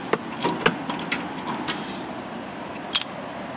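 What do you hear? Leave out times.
Ratchet with a 13 mm socket clicking as it is swung back and forth, spinning out a rear brake caliper bolt.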